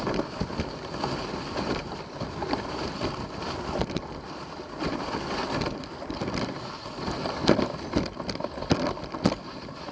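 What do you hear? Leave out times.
A dog sled moving along a trail: a steady rushing hiss of travel, with wind on the microphone and scattered sharp clicks and knocks throughout.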